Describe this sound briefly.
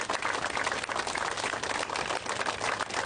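A large crowd applauding, dense steady clapping that holds at an even level throughout.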